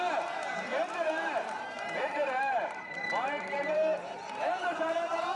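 Speech: a man talking loudly and continuously in a high, excited voice, the running commentary of a kabaddi match.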